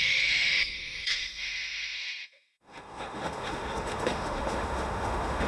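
Film soundtrack opening: a sharp click with a rising sweep, then a steady high hiss lasting about two and a half seconds with a second sharp click partway through. After a short silence, a faint outdoor ambience fades in.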